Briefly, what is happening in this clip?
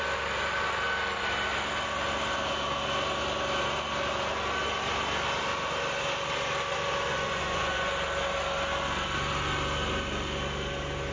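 Massey Ferguson 240 tractor's three-cylinder diesel engine running steadily as it pulls a loaded sugarcane trolley past.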